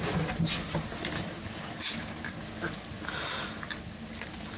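German Shepherd puppies eating dry kibble from a stainless steel puppy feeding pan: scattered crunching and clicks of kibble and teeth against the metal, with one sharper clink about two seconds in.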